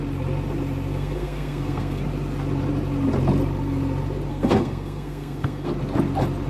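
JCB 3DX backhoe loader's diesel engine running steadily under work, with a sharp knock about four and a half seconds in and a few lighter knocks near the end.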